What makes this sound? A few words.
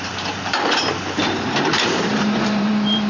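garbage truck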